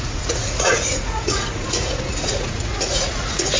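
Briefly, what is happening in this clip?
A flat metal spatula scraping and stirring small dried shrimp in an aluminium wok, with irregular clicks and scrapes of metal on metal and a light sizzle as the shrimp roast.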